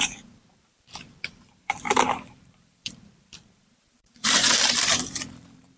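Crinkling, crunching rustles of dry material being handled, in several short bursts, the longest and loudest about two-thirds of the way through.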